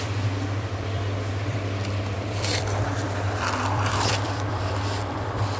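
Aquarium pump humming steadily and low, with a few brief rustles and clicks about three seconds in and again around four seconds in.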